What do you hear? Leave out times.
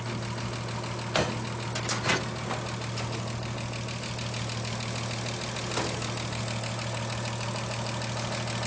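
1932 Chevrolet's 194 ci inline-six idling steadily.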